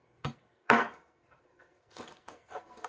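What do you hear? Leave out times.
Large kitchen knife chopping grilled pork belly on a wooden cutting board: sharp, separate chops at an uneven pace, with short pauses between runs of strokes.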